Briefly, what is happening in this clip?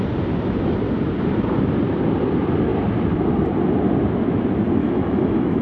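Jet engines of a Boeing 707-138 at takeoff power.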